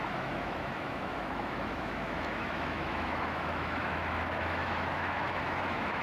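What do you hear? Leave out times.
Freight train of container wagons rolling along the mountain line at a distance, a steady rolling noise of wheels on rails.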